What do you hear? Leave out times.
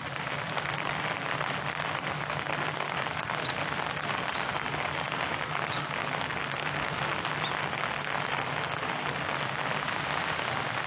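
Steady rain falling, an even hiss full of fine individual drop ticks.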